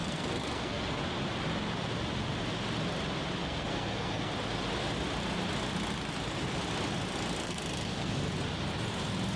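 Go-kart engines running steadily as several karts drive laps around an indoor track.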